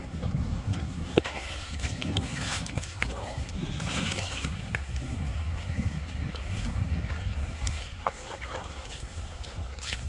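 Wind rumbling on the microphone over wet tidal mudflat, with scattered small clicks and splashes from footsteps and handling in mud and shallow water, and faint voices about three and a half to four and a half seconds in.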